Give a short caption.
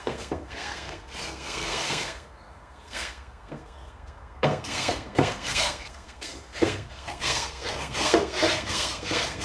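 Hand plane shaving a hardwood frame.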